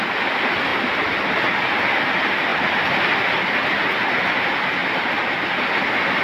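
A loud, steady rushing noise that does not change, with no distinct barks or growls standing out.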